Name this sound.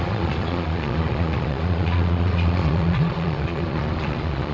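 tractor engine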